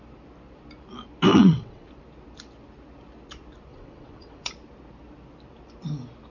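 A person eating with her fingers makes mouth sounds: a loud, short throat sound falling in pitch about a second in, a few sharp lip-smacking clicks while chewing, and a brief low voice sound near the end.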